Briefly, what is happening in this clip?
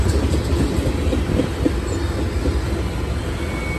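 Freight cars of a long mixed freight train rolling past close by: the steady running noise of steel wheels on the rails, with clickety-clack over the rail joints.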